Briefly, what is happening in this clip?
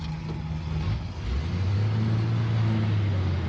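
Engine of a vintage off-road wrecker truck driving through sand, heard from inside the cab.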